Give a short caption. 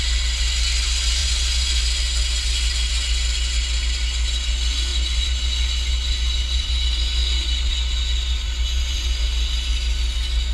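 Bandsaw running with a steady motor hum while its blade cuts through the wooden neck block of a mandolin.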